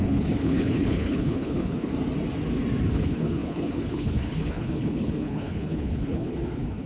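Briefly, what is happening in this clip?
Hanshin 5700-series electric train running into the station past the platform and braking to a stop.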